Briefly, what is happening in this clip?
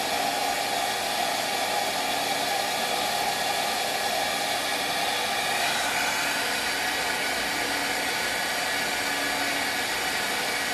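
A flow bench runs steadily, pulling air through the intake port of a 7.3 IDI diesel cylinder head at about 28 inches of depression. It makes a continuous rushing of air and motor noise.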